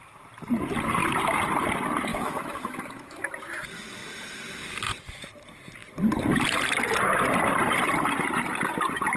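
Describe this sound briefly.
Scuba diver's regulator exhaling, heard through an underwater camera housing.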